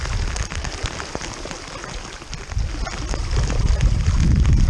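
Rain pattering on the river and on the camera, with many sharp drop ticks, over a low rumble that swells near the end. Water splashes around fins kicking a small pontoon boat along.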